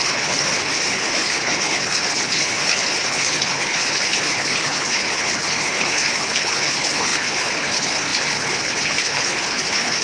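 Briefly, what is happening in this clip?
Heavy rain falling steadily, with single close drops ticking here and there through the even hiss.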